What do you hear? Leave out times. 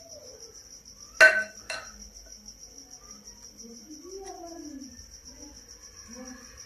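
A cricket's steady high-pitched chirping trill, with two sharp knocks.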